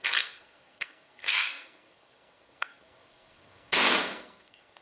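CO2 gas blowback airsoft pistol (APS ACP, Glock type) firing three shots. Each is a sharp crack with a short hiss of gas, and the last a half, about three and a half seconds in, is the loudest. A couple of light clicks fall between the shots.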